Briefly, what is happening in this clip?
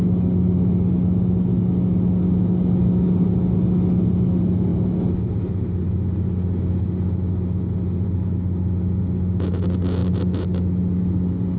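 Cabin drone of a Bombardier Q400 turboprop climbing after takeoff.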